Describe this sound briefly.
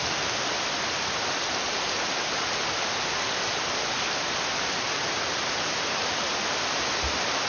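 Heavy rain pouring onto a river's surface: a steady, even hiss that does not change.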